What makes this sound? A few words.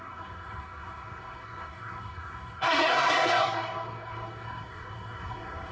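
train horn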